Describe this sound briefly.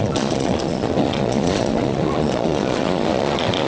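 Steady running noise of a JNR-era KiHa 40 diesel railcar heard from inside the car, with the wheels clicking over rail joints.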